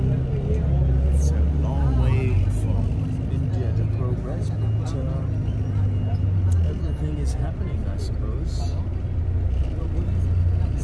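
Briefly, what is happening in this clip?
City bus engine and road rumble heard from inside the cabin: a steady low drone with light rattles.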